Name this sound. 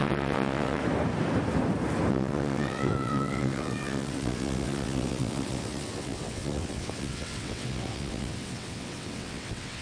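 thunder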